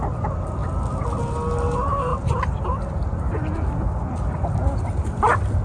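Chickens clucking in a flock, with one long drawn-out call from about half a second in to about two and a half seconds, and a short sharp call near the end.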